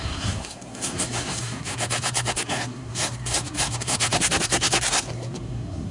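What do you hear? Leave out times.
Gloved hand rubbing wet mud over a rubber Muck boot in fast back-and-forth strokes.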